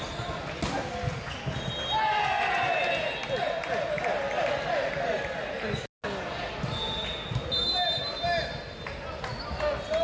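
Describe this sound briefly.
Volleyball match in a large, echoing gym: a ball bouncing and being struck, sneakers squeaking on the hardwood court, and voices calling across the hall.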